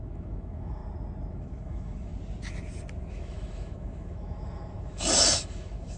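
Low steady hum inside a car cabin with the engine idling, with faint rustling. Near the end comes one short, loud, breathy burst like a snort or sniff.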